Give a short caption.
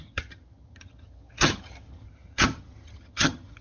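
A cardboard shipping box being handled and opened.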